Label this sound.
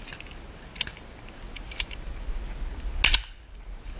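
shotgun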